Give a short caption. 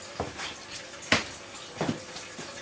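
Ganmodoki (deep-fried tofu patty) sizzling on a wire grill over a kerosene stove: a low hiss with scattered pops and crackles of hot oil.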